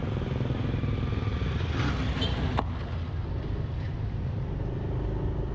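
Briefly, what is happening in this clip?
Motorcycle engine running steadily at low road speed, heard from the rider's own bike.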